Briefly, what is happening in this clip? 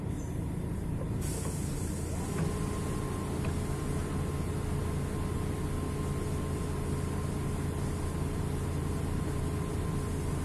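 Mercedes-Benz OM 457 LA inline-six diesel of an articulated BRT bus running.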